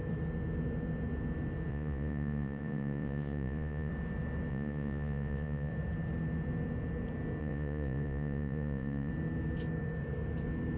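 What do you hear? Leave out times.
Steady jet engine and airflow noise inside a jetliner's cabin at a window seat in flight. A thin high whine holds level over it, and the low engine drone pulses slowly, with a couple of faint ticks.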